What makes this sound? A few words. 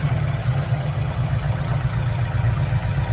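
tractor engine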